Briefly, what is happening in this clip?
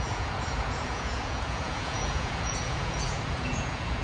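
Steady low rumble of distant city traffic, with faint, scattered bird chirps high above it.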